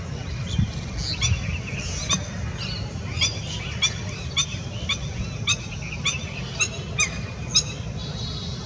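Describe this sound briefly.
Lesser whistling ducks calling: many short, high whistles repeated throughout, thickest in two spells, over a steady low rumble.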